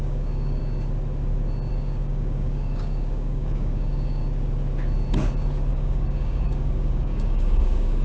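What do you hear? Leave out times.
Double-decker bus engine idling steadily while the bus stands in traffic.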